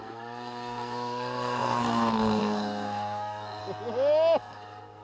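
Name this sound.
model plane engine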